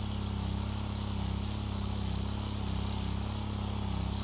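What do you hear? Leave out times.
Chainsaw running steadily at a constant pitch as its bar is held cutting into a wall.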